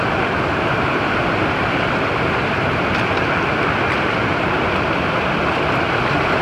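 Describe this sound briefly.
Steady rush of river water spilling over rocks into a pool in small cascades.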